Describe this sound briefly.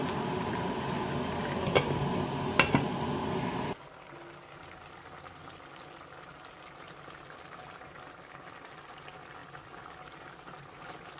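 Sauce with pork ribs boiling hard in a wide stainless steel pan, bubbling steadily, with a few knocks of a wooden spoon against the pan as it is stirred.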